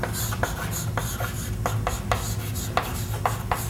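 Chalk on a blackboard while writing: a faint string of quick, irregular taps and scrapes, about four a second.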